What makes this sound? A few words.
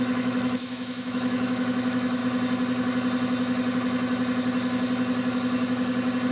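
spray gun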